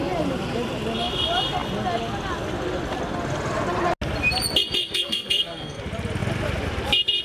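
Crowd of people talking over one another while a high-pitched vehicle horn sounds: a toot about half a second in, a run of quick beeps around five seconds, and a short toot near the end. The sound drops out for an instant about three and a half seconds in.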